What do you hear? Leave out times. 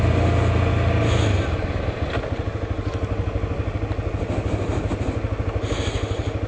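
Suzuki GSX-S125's single-cylinder four-stroke engine running while the bike is ridden, heard from on board.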